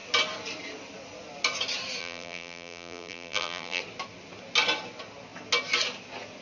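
Metal spatula scraping and clanking against a wok as salted squid and tofu are stirred, in about six irregular strokes, over a steady low sizzle of the simmering sauce.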